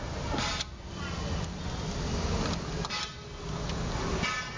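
Steady background noise of traffic and construction work around the area, with a low rumble and three sharp clicks in the first few seconds.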